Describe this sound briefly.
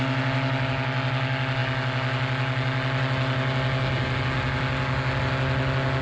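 Tandem paramotor's engine and propeller running steadily at cruise power in flight, a loud, even drone.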